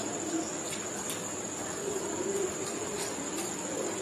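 Eating sounds from two people biting and chewing yogurt-filled raj kachori: soft scattered crunches and clicks. Under them, a low wavering cooing sound comes and goes several times, and a steady high-pitched whine runs throughout.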